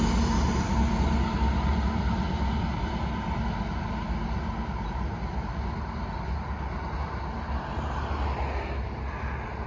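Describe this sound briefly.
Heavy freight train of loaded tank cars passing behind diesel locomotives, with a low engine drone and rumble of wheels on rail that fades steadily as the train moves away.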